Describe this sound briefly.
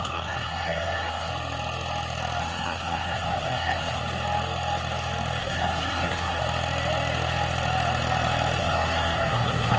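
Massey Ferguson 260 tractor's diesel engine running steadily under load while it pulls a disc harrow through dry soil.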